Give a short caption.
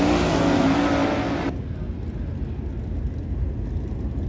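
Super late model dirt-track race cars' V8 engines running around the oval, the engine note rising and falling as the cars go through the turns.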